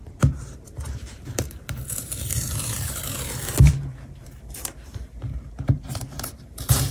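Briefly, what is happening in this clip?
Paper tear strips on a sealed iPhone box being ripped off in two longer rasping pulls, with a few sharp knocks of the cardboard box being handled.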